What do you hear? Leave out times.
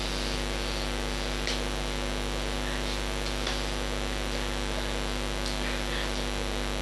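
Steady electrical mains hum with a constant hiss, the recording's own background noise, with faint scattered clicks and rustles now and then.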